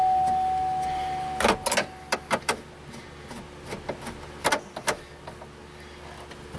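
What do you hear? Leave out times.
Clicks, knocks and rattles of hand work at a Chevrolet truck's dashboard as the instrument cluster and its trim are fitted and screwed in, with the ignition keys jangling. A steady high tone sounds in stretches.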